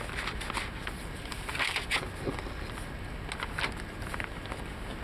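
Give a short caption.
Paper rustling and crackling as the stiff, layered pages of a handmade paper journal are handled and turned.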